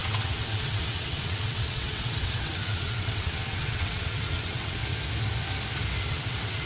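Steady hissing sizzle as mop sauce is brushed onto hot pork butts on a running pellet grill, over a low, steady rumble.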